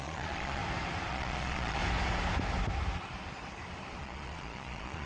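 Lamborghini Aventador V12 under acceleration, heard from another moving car: a low rumble that builds for about three seconds, with two short pops near the peak, then drops away suddenly to steady road noise.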